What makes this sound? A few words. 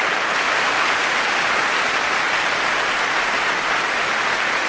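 audience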